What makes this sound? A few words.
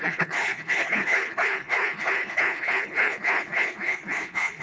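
duck call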